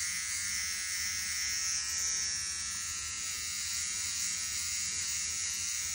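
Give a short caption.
Cordless electric pet clippers running steadily with a motor buzz while trimming the fur tufts between a cat's paw pads. The tone wavers slightly now and then as the blade works through the fur.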